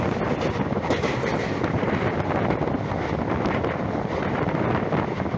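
Wind buffeting the microphone from the side of a moving passenger train, over the train's steady running noise.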